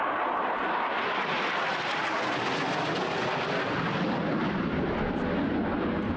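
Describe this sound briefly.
Rolls-Royce Pegasus turbofan of a Harrier jump jet making a pass.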